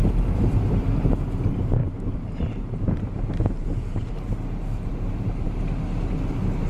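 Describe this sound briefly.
Outdoor wind buffeting the microphone, a low rumble that rises and falls, with faint indistinct voices under it.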